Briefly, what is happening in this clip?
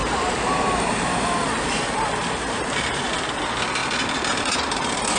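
Steady road traffic noise from cars passing on a city street.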